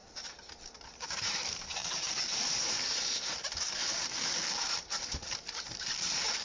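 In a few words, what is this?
balloon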